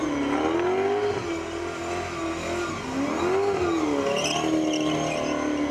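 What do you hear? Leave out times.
Toyota GT86 drift car's engine revving up and down over and over as it is held in a slide.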